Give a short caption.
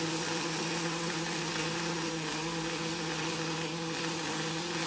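Robotic gas-shielded wire (MIG/MAG) welding arc burning on a steel H-beam connector.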